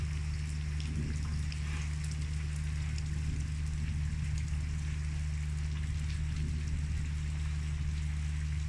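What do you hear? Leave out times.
Steady rain falling on wet ground and puddles, with a constant low rumble underneath.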